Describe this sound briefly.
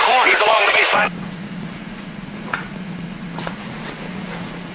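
VHS tape audio at an edit: the sound cuts out for a moment.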